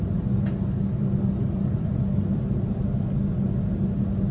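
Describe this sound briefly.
Interior running noise of a Sydney Trains double-deck electric suburban train.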